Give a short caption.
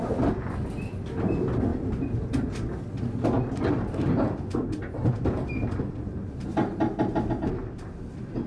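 Train running heard from inside a passenger car: a steady rumble of wheels on the rails with scattered clicks. Indistinct voices come and go over it.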